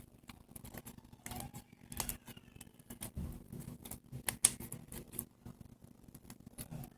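Sticky fluffy slime made of glue, shaving cream and contact-lens solution being squeezed and stretched between the fingers, giving irregular soft wet clicks and crackles, with one sharper snap about halfway through.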